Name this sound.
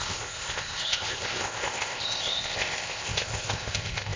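footsteps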